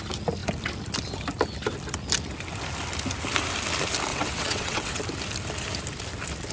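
Wet fish catch being sorted by hand in a small boat: water splashing and dripping, with scattered short taps and slaps as the fish are handled and flop about.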